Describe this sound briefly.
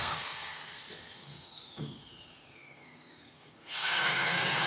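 Corded electric drill boring holes through wooden wall studs in three bursts.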